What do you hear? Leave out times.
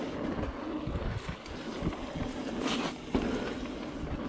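Mountain bike rolling along a dirt trail: steady tyre and wind noise on the microphone.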